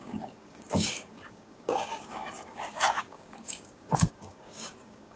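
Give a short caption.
Close-up eating sounds: chewing, with rustling of paper takeout boxes and scattered small clicks and knocks.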